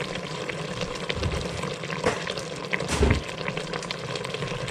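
Cubed chicken thighs and cream of chicken soup sizzling in an Instant Pot's stainless steel inner pot, a steady crackle. Two knocks a little under a second apart near the middle, the second with a low thump.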